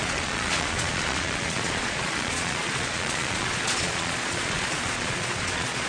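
Split logs burning in a kettle grill's bowl: a steady hiss with scattered sharp crackles.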